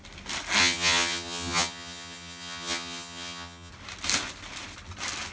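Clear plastic wrapping rustling and crinkling as it is pulled and handled off a rolled, compressed mattress, in several swishes, the loudest about half a second in.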